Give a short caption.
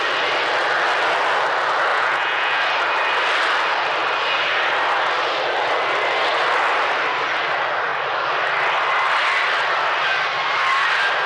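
F-35B's Pratt & Whitney F135 jet engine and lift fan running at hover thrust: a loud, steady rushing noise with faint high whining tones over it.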